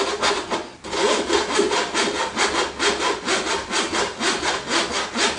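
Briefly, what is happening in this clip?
Lumpy icing sugar being rubbed and scraped through a fine metal mesh sieve by hand: fast, rhythmic rasping strokes with three short pauses. The sugar is chunky and has to be forced through the mesh.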